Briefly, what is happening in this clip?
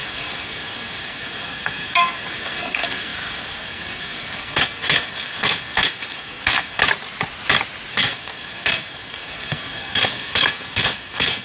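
Machete chopping thin green wooden poles.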